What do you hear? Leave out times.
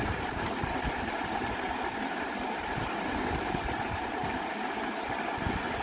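Steady machine-like hum with an uneven low rumble beneath it.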